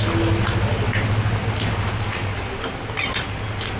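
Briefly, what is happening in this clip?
Fingers mixing cooked rice with dal on a plate: soft, wet, sticky clicks scattered irregularly over a low steady hum.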